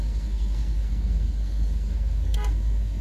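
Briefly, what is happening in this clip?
Road noise heard inside a moving car: a steady low rumble of engine, tyres and wind.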